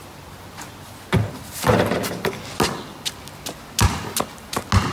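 Basketball bouncing on pavement as it is dribbled, a thud about once a second starting a little over a second in, the loudest two near the end.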